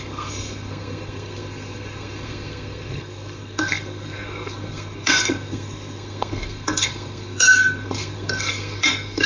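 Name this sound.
spoon on glass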